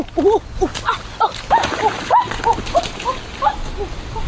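A quick run of short animal calls, several a second, each rising and falling in pitch.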